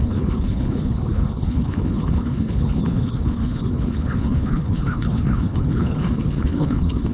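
A cat eating wet food from a stainless-steel tray close up: chewing and licking with many small wet clicks over a steady low rumble. About halfway in, a bird calls a quick run of five short notes.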